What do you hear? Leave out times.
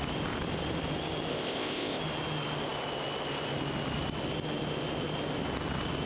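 Motors and propellers of an RC multirotor, heard from its onboard camera: a steady buzzing whine that rises and falls slightly in pitch with throttle.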